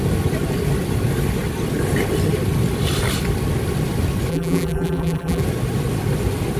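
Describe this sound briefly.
Steady low rumble inside the cabin of an Airbus A380 taxiing, its engines at idle with a faint constant whine.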